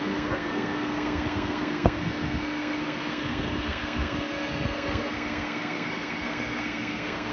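STM8080 4-axis CNC router running with no workpiece: a steady whirring hum with one held tone, while higher whines come and go as the axis drives tilt and move the spindle head. One sharp click about one and a half seconds in.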